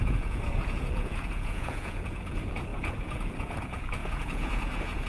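A small boat's engine running under wind noise on the microphone, with two brief thumps in the first second.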